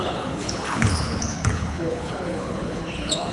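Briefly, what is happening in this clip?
Basketball bouncing on a hardwood gym floor, with short high squeaks and indistinct voices echoing in a large hall.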